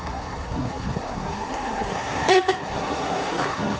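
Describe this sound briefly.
2015 Renault T460 tractor unit's diesel engine running as the truck drives past.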